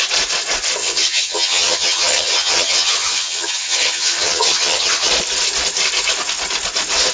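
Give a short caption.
Vegetable brush scrubbing the rough skin of a pineapple in quick, even back-and-forth strokes, with tap water running over it.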